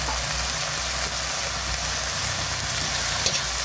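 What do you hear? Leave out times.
Madre cacao (kakawate) flowers and canned sardines sizzling steadily in a metal wok, with a metal spoon scraping and clicking against the pan as they are stirred.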